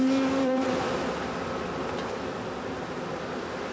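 Honeybees buzzing at their hives: near the start one bee passes close with a loud, steady buzz lasting under a second, then the softer, even hum of the colony carries on.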